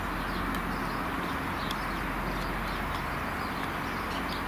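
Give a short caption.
Class 170 Turbostar diesel multiple unit approaching slowly, its underfloor diesel engines giving a steady low drone, with small birds chirping throughout.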